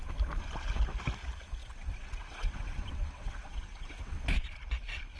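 Wind buffeting the microphone in gusts, over shallow sea water sloshing around a wading angler. A sharp knock sounds once, about four and a half seconds in, followed by a few lighter clicks.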